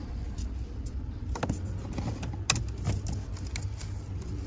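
A few faint clicks and knocks of a plastic cable connector being handled and pushed into a car's OBD port under the dashboard, the sharpest click a little under three seconds in.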